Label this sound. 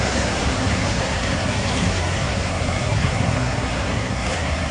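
engine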